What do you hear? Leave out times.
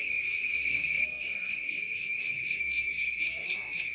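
Night insects, crickets among them, chirping steadily.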